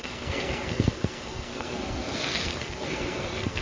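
Onion seeds being sprinkled by hand onto moist potting soil in a plastic tray: a faint rustle of fingers rubbing seeds apart, with a few soft ticks.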